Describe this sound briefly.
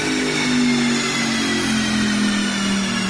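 Audi R8's 4.2-litre V8 with a Milltek exhaust, running on a chassis dyno, eased off after a power pull. Under the engine's low note, a high whine from the spinning wheels and rollers falls slowly and steadily in pitch as they wind down.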